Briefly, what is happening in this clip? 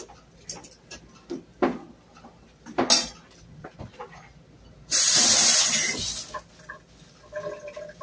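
A spoon stirring cooked rice in a metal pan, with scattered scrapes and knocks against the pan.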